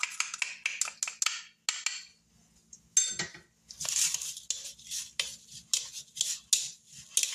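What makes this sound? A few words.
spoon stirring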